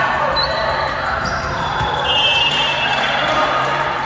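Volleyball players' voices in a gym, with short high sneaker squeaks on the hardwood floor and a volleyball bouncing once on the court about two seconds in.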